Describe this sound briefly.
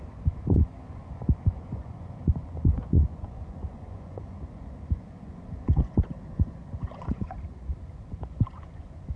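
Wind buffeting the microphone in irregular low thumps and rumble.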